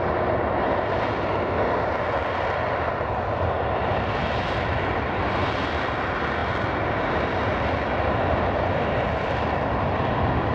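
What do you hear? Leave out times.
Jet engines of two BAE Hawk T2 trainers running at power while lined up on the runway.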